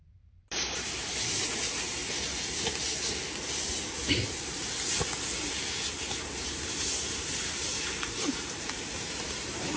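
Garden hose spray nozzle jetting water in a steady hiss that starts suddenly about half a second in.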